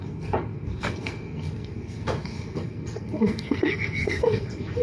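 A baby making several short squealing, babbling sounds a little past halfway, after a few faint mouth clicks while sucking on a food pouch.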